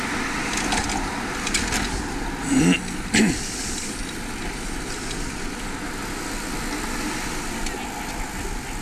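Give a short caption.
Steady rush of wind and passing street traffic on a cyclist's chest-mounted camera.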